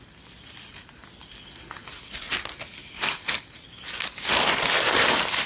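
Dry leaf litter and soil rustling and crackling as a hand digs egg-stage Amanita mushroom buttons out of the forest floor. There are a few light crackles and one sharp snap, then a longer burst of rustling and scraping near the end as the buttons come free.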